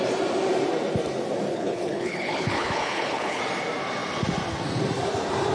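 Echoing sports-hall ambience of a futsal match: distant players' and spectators' voices, with a few sharp thuds of the ball, the loudest about four and a half seconds in.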